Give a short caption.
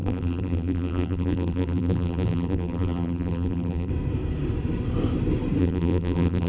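Freight cars of a loaded coal train rolling past, a steady heavy rumble of wheels on rail with a faint hum.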